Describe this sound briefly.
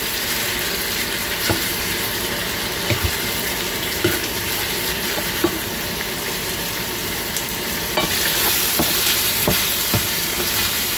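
Cubes of sous-vide-cooked ground beef sizzling and frying in a nonstick skillet on high heat.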